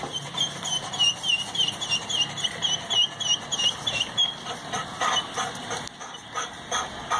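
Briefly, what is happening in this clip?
Steady low background hum.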